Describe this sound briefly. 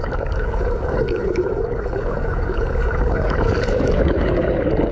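Steady underwater rushing and water noise picked up by the camera among a group of rough-toothed and Atlantic spotted dolphins.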